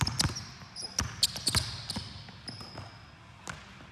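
Basketball dribbled on a hardwood gym floor, a quick run of bounces over the first two seconds with sneakers squeaking on the boards. The dribbling stops, and one more knock sounds near the end as the shot goes up at the hoop.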